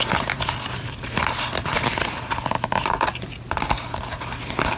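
Stack of Topps trading cards being thumbed through, card stock sliding and flicking against card stock: soft rustling broken by scattered sharp clicks, the sharpest about two seconds in and a cluster of them near the end.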